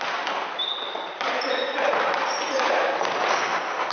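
Basketball game on a wooden gym floor: the ball bouncing on the court and sneakers squeaking in short high chirps, echoing in the hall.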